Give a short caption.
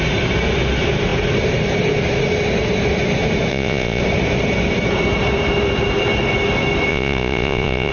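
F-22 Raptor's twin Pratt & Whitney F119 turbofan engines running steadily as the jet rolls along the runway: a constant whine over a dense rumble.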